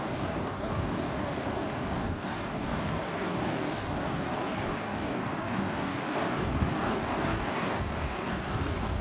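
Ocean surf washing up the shallow beach in a steady rush, with wind buffeting the microphone.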